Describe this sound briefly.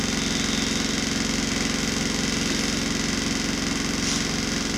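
Bus engine idling steadily while the bus stands still, heard from inside the upper deck as an even, pulsing low hum with cabin vibration.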